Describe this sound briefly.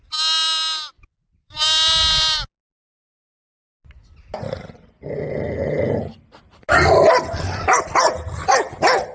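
Goats and sheep bleating.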